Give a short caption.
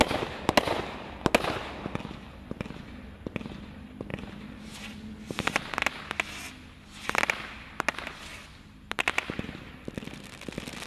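Brothers Pyrotechnics Wild West 25-shot fireworks cake firing shot after shot.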